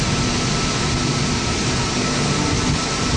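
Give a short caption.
Double-deck electric trains at a station platform.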